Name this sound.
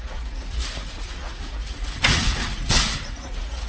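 shopping cart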